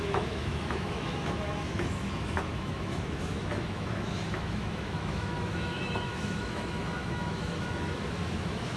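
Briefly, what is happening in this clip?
Vehicle horns honking.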